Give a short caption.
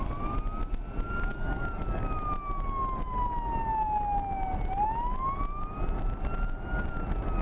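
Fire engine siren on a slow wail: each cycle rises quickly.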